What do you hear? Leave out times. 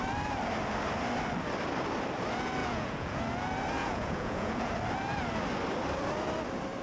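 FPV quadcopter's electric motors and propellers whining, the pitch rising and falling constantly with the throttle, heard from the quad's onboard camera.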